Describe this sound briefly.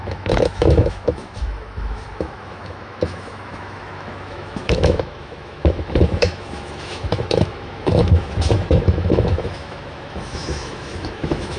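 Irregular knocks, bumps and rustles of handling: tools and a leather belt being picked up and set down on a workbench, with the camera being moved.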